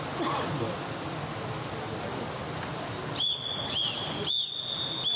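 A whistle blown in four sharp, high blasts in the second half, the third held longer, over the steady background noise of a pool hall. A short sound falling in pitch comes about half a second in.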